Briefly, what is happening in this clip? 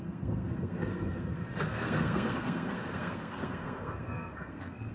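Demolition excavator's diesel engine running steadily while its grapple works the rubble.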